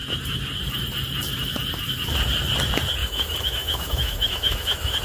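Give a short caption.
A chorus of frogs calling at night.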